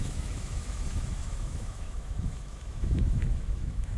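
Car pulling away with a low engine and tyre rumble, mixed with wind rumble on the microphone.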